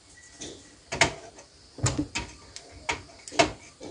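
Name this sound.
tool handling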